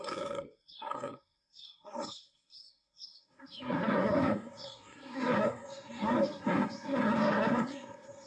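Antelope calling: a quick series of short calls, then after a pause longer, louder calls from about three and a half seconds in. Birds chirp faintly in the background.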